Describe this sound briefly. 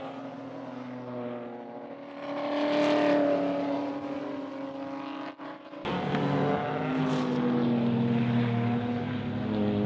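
Racing sports sedans at speed on a circuit, their engines rising and falling in pitch through gear changes and pass-bys.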